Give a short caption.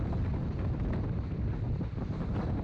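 Heavy wind buffeting the microphone of a camera held out of a moving passenger coach's window, over the running rumble of the train on the rails. It is loud, steady and gusty.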